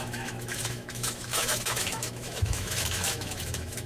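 A foil trading-card pack wrapper crinkling as it is torn open and the cards handled, with a couple of sharper crackles about one and a half seconds in and a soft knock shortly after, over a steady low hum.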